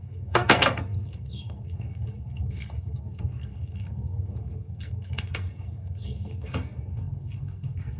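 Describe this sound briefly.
Large knife cutting raw whole chickens on a wooden cutting board: irregular sharp knocks and clicks of the blade through the carcass and against the board.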